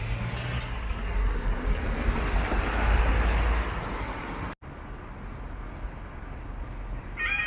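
A road vehicle passes the crossing with a rush of noise that swells and fades over the first four seconds and then breaks off suddenly. Near the end the level crossing's yodel alarm starts its warbling wail, about three warbles a second, as the crossing begins to close for a train.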